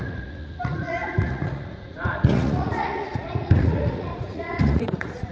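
Soccer ball being juggled: a series of dull thuds, roughly one to two a second, as the ball is kept up off a child's feet, knees and chest, in a large echoing indoor hall.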